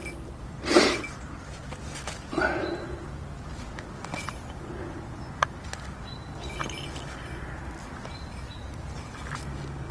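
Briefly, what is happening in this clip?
A goshawk on its kill, a cock pheasant, stirring dry twigs, leaves and feathers in the undergrowth: scattered short rustles and crackles with a few light clinks.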